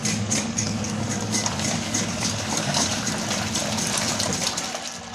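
GeePas 3.5 kg compact top-loading washing machine agitating a sudsy load: the wash motor hums under churning, sloshing water. The agitation stops about four and a half seconds in.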